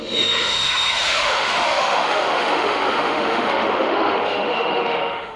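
High-power rocket's M-class solid motor igniting and burning: a sudden loud start about a third of half a second in, then a steady, loud rushing noise with a sweep that falls in pitch as the rocket climbs away. The sound fades near the end.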